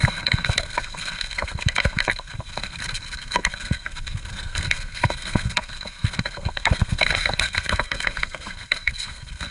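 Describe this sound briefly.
Scott Genius 740 mountain bike riding a rough dirt trail: a steady low rumble of tyres on the ground under dense, irregular clicks and knocks as the bike jolts over bumps.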